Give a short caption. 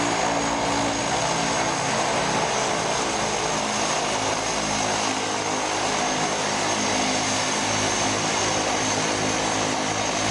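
Turboprop engines of a de Havilland Canada DHC-6 Twin Otter running on the ground: a steady propeller drone under a high turbine whine.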